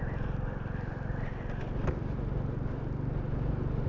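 Royal Enfield Classic 350's single-cylinder engine running steadily as the motorcycle cruises along the road, with one short click about two seconds in.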